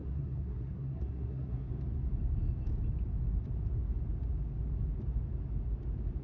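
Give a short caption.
Car driving: a steady low engine and road rumble.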